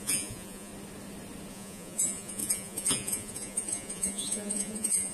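Light clinks of a teaspoon against cups or glasses, a handful of sharp ringing taps spread over the few seconds, as instant coffee is stirred and served.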